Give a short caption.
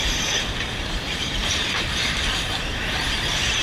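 Radio-controlled truggies racing on a dirt track, heard faintly as a fluctuating high-pitched motor whine, with a couple of short clicks.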